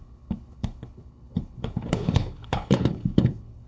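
Spring-loaded impact punch-down tool, set to low impact, firing a series of sharp snaps about every half second as it seats and trims each wire into the 110 slots of a keystone jack.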